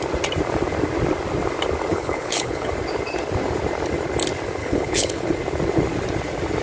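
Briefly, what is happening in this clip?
A few light, sharp metallic clicks of a hand driver working screws on an aluminium throttle body, over a steady background drone.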